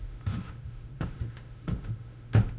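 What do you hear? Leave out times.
Footsteps in house slippers on a wooden floor.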